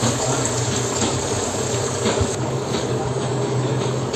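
Commercial deep fryer's oil bubbling and sizzling over a steady low hum of galley machinery. The sizzle's high hiss drops away about two and a half seconds in, leaving the hum and a few light clicks.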